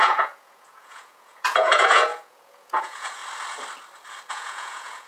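Aluminium foil crinkling as a foil-wrapped piece of food is handled and opened. There is one louder crackle about two seconds in, then steady softer rustling.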